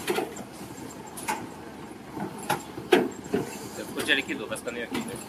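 Low, indistinct voices over a steady background hiss, broken by scattered sharp clicks and knocks.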